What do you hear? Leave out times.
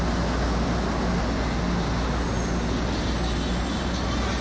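New York City Subway 7 train pulling out of an elevated station and rolling away along the tracks: a loud, steady rumble of wheels and motors on the elevated structure.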